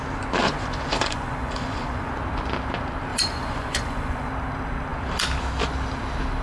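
A cigarette lighter being flicked, a few separate sharp clicks spread over several seconds, the loudest near the end, over a faint steady hum.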